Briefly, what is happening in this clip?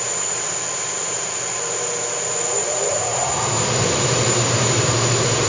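CNC mill spindle driving a tapping head with an M5 roll tap through a tapping cycle: a steady machine running noise with a thin high whine.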